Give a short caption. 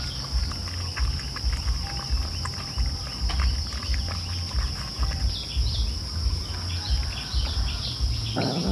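Puppies play-growling while they tussle.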